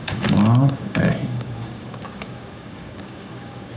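A few quick computer keyboard keystrokes in the first second or so, pressed as editing shortcuts.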